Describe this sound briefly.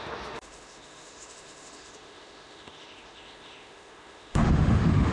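Small birds chirping over a steady outdoor hiss, changing abruptly at two cuts.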